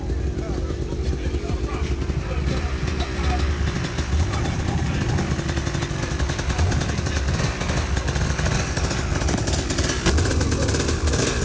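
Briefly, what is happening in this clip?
Vehicle engines running close by, a steady low rumble, with people talking over it.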